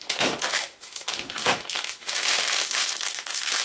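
Foil blind-bag packaging crinkling and crumpling in irregular bursts as it is torn open and pulled apart by hand.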